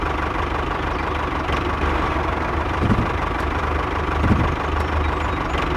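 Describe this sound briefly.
Miniature model tractor running steadily as it drives through sand over bamboo sticks.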